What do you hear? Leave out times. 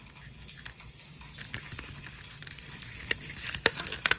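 Paper and scrapbooking materials being handled.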